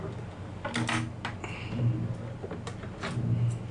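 Irregular clicks and knocks of small parts and tools being handled on a repair bench, over a steady low hum.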